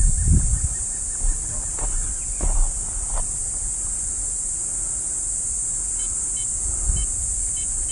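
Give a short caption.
Steady, shrill insect chorus with no break, a continuous high-pitched hiss. Low rumble sits under it.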